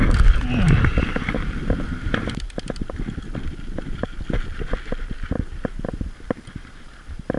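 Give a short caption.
Wind buffeting the microphone of a camera riding on a mountain bike, with the bike rattling and knocking over bumps in the surface. Many short knocks run through a steady low rumble.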